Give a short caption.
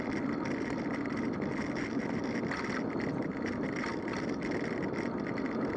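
Steady muffled rumble of a ride along a tarmac road: tyre noise and wind on the microphone, with a few faint light rattles.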